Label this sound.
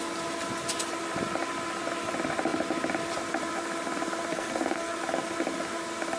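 stir stick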